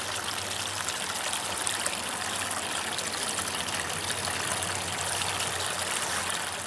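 Shallow, rocky creek trickling over stones, a steady water sound with a low steady hum underneath, fading out near the end.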